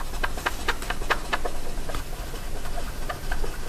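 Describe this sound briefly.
Wooden cotton-tipped applicator wet with conditioner, scrubbed firmly back and forth over an abraded aluminium beam.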